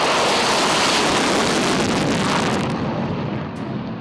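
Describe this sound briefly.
F-16 fighter jet taking off on afterburner.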